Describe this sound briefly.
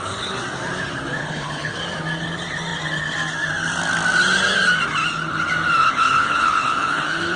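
Car tyres squealing in a long, wavering screech as the car spins doughnuts, with its engine held at high revs underneath.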